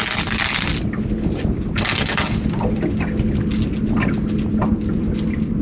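A hooked speckled trout splashing twice at the water's surface as it is reeled to the boat and swung aboard, followed by small clicks and taps while the fish is handled. A steady low rumble of wind and water runs underneath.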